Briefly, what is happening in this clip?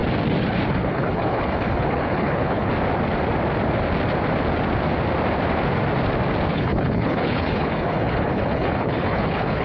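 Steady rush of wind and road noise from a vehicle riding along a paved road.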